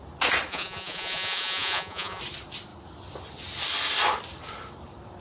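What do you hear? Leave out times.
A man breathing hard through a set of barbell bench press reps.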